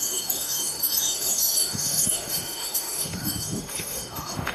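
Wind chimes tinkling: many high, bell-like tones overlapping, dying away about four and a half seconds in.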